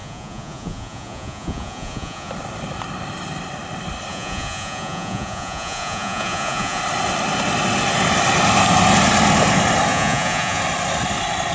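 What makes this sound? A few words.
car engine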